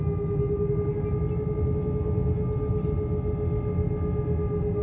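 Jet airliner's engines running at taxi power, heard inside the cabin: a steady whine over a low rumble.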